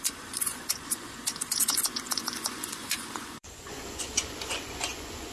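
A quick, irregular run of small sharp clicks and taps from a fountain pen being handled and tapped over paper while ink is spattered, followed by a few fainter ticks.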